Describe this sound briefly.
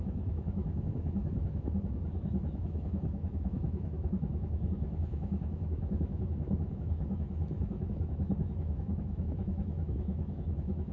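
A ferry's engines running steadily under way: a loud, unbroken low drone.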